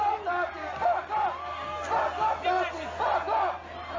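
Crowd of protesters shouting and yelling over one another during a street brawl, many voices overlapping at once.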